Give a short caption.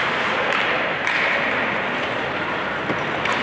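Ice hockey play: skates scraping on the ice make a steady hiss, broken by several sharp clacks of sticks and puck.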